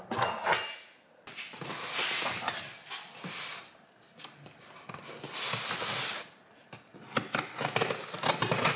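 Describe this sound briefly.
Cardboard shipping box being opened by hand: packing tape cut along the top and the flaps worked loose, with irregular rustling and scraping of cardboard and frequent sharp knocks and taps against the box.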